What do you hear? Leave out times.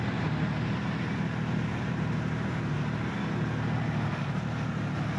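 Sonalika DI-50 RX tractor's diesel engine running steadily as the tractor drives, heard from the driver's seat.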